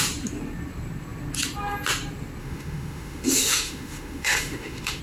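A few sharp plastic clicks and a short scrape as a phone battery is pressed and seated into the battery compartment of a cordless GSM handset.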